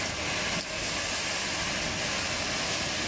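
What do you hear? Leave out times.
Coil nail welding machine running steadily: a constant mechanical noise with a few faint clicks.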